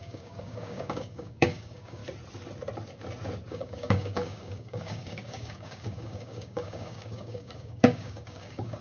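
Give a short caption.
Hand whisk stirring cake batter in a plastic bowl as flour is mixed in, with wet scraping and a few sharp knocks against the bowl.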